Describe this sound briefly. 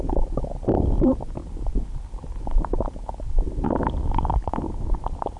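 Human stomach and intestines gurgling and rumbling almost without pause, with many short squelches, picked up by a lavalier microphone held against the belly. These are digestion sounds a few hours after a large meal.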